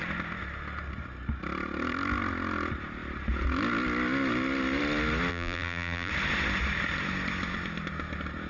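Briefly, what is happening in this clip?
2007 Suzuki RM-Z450's single-cylinder four-stroke engine revving up and dropping back again and again while being ridden hard, heard from a helmet camera, with a steady rushing noise and scattered low thumps.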